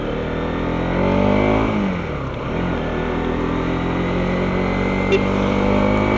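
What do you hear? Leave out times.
Bajaj Pulsar NS200 single-cylinder engine pulling away hard through the gears.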